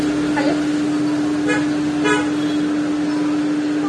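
A steady hum held at one pitch throughout, with faint voices in the background a few times.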